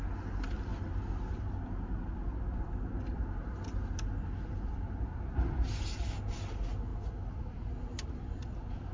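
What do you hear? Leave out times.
Dahon Vybe D7 folding bike being unfolded by hand: scattered sharp clicks as its hinges, stem latch and seatpost clamp are worked.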